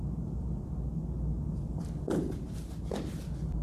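Athlete's footfalls on artificial turf as she pushes off and hops over a mini hurdle: two sharp taps a little past halfway, the first the louder, over a steady low room hum.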